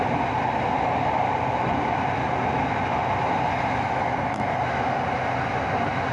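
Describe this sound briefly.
SRT Red Line electric commuter train (Hitachi AT100 unit) running at speed, heard from inside the carriage: a steady rumble of wheels on rail and running noise.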